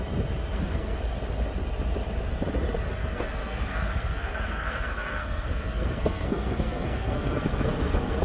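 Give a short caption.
Golf cart driving along a paved cart path: steady running and rumble with a faint whine that drifts slightly up and down in pitch.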